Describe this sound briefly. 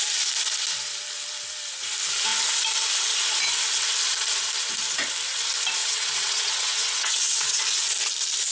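Chunks of veal and grated onion sizzling in oil in a stainless steel pressure cooker, being seared, while a wooden spoon stirs them and knocks against the pot now and then.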